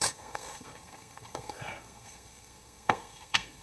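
Sharp clicks and small scrapes of a metal hand tool pressing against the Stihl 180 chainsaw's plastic housing as a tight rubber dampener plug is forced into place. There is one loud click about a quarter second in and two more about three and three and a half seconds in.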